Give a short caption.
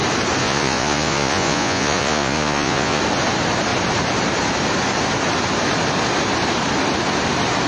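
Floodwater rushing: a swollen, muddy river churning white, a steady loud rush with no break.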